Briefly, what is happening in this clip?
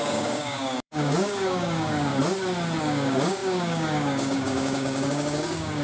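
Kawasaki KX motocross bike engine being revved on its stand.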